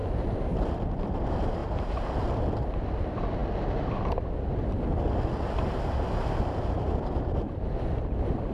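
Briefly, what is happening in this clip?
Steady, low rush of airflow buffeting the microphone of a camera mounted on a hang glider's wing in flight in strong wind.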